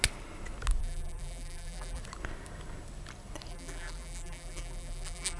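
Long acrylic fingernails clicking and tapping against a soft pimple-popping pad while squeezing paste out of its holes. There are a few sharp clicks, the loudest about a third of half a second in and another about half a second in, with more near the end.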